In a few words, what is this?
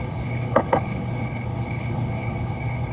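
door knock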